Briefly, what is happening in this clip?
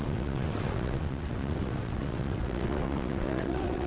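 Loud, steady wind rush over a helmet-mounted camera's microphone during wingsuit flight, with brief dips in level.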